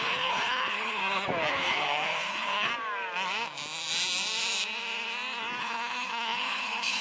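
Small two-stroke engines of several large-scale radio-controlled buggies running at once, revving and easing off as they race, their overlapping pitches sweeping up and down.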